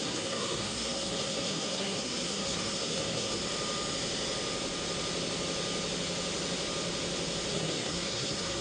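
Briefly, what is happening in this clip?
Mori Seiki MT-2000SZ CNC turning/milling center running under power: a steady machine hum with a few constant tones while the upper milling head is jogged through its axes.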